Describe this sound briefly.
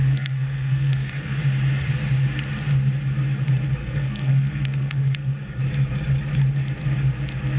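HÉV suburban electric train running along the track, heard from inside the driver's cab: a loud steady low hum with fainter higher whining tones, and many short clicks and rattles throughout.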